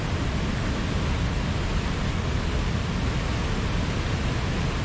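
River rapids: whitewater rushing steadily over rocks.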